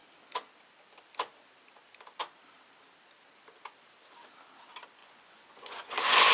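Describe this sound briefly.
Domestic knitting machine carriage pushed back and forth across the metal needle bed.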